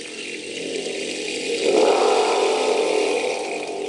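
Rainstick being tipped, its beads trickling down inside in a steady rattle. The rattle swells about halfway through and fades toward the end.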